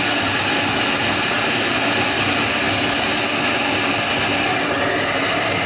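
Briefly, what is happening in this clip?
Anex AG-3150 food processor's motor running steadily at speed, its chopping blade mincing raw chicken into fine keema.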